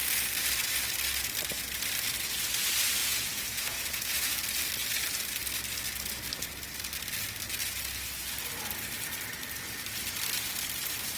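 Mixed rain, sleet and hail falling steadily: an even hiss with fine ticks of drops and pellets striking.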